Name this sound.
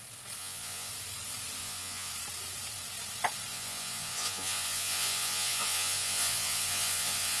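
frying food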